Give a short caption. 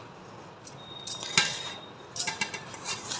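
Fingers mixing finger millet flour and hot water in a stainless steel bowl: faint, scattered scrapes and light clicks against the metal.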